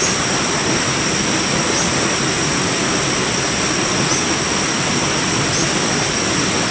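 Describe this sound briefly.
Jungle insects droning steadily at a high pitch.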